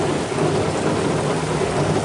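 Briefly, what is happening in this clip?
Typhoon rainwater pouring down a pebble-studded stone wall like a small waterfall and splashing onto wet tiled paving, with the rain falling around it: a steady rushing of water.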